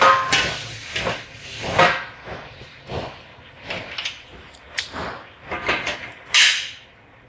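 Steel clamps and frame tubing being handled and set down on a steel modular welding table: a series of sharp metallic clanks and clicks, a few of them ringing briefly.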